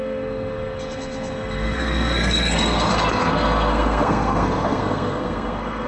In the small village of Mellery, sound of the bells ringing. This is an uncommon manner to ring the bells, according to liturgy it means nothing.
This small village is the only one in Belgium to have a called "Hell road" and a "Paradise road" !
9 April 2017, ~17:00